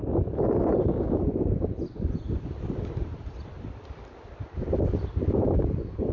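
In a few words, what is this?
wind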